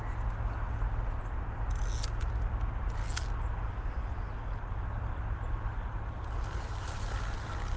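Spinning reel being wound to take up line, with a few brief sharp clicks, over a steady low rumble.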